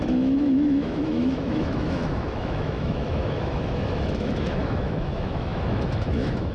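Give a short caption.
2020 KTM 300 EXC two-stroke dirt bike engine being ridden, revving up and falling back in several bursts over a constant noisy background.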